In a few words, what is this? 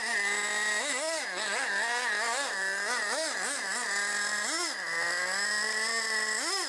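RC nitro engine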